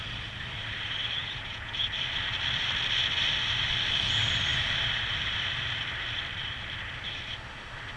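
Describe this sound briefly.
Wind noise from the airflow of a paraglider in flight, rushing over the camera microphone.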